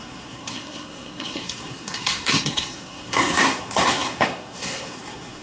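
Empty plastic Coca-Cola bottle batted by a cat, clattering and skittering over a wooden floor in quick flurries of light knocks and crackles, two main flurries around the middle.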